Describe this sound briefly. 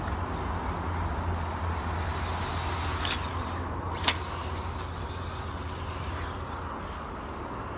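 Radio-controlled model cars running on an off-road dirt track: high-pitched motor whines rise and fall again and again as the cars accelerate, brake and pass.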